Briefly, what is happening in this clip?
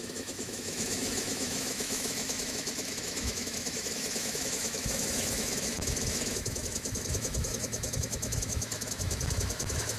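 Outdoor field ambience.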